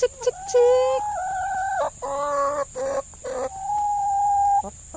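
Domestic hens clucking: a few quick short clucks, then three drawn-out calls, the last held on one pitch for about a second.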